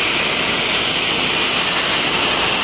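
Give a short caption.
Embraer ERJ-145 regional jet's twin rear-mounted turbofans, a steady jet rush as it lands and rolls out on the runway.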